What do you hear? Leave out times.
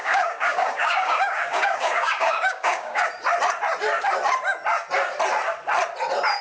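Many dogs barking at once, a continuous overlapping chorus of barks with no let-up.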